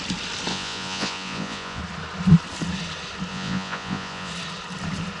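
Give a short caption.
Shallow river rushing over stones, a steady hiss of flowing water, with a few sharp snaps and rustles from someone pushing through brush on the bank.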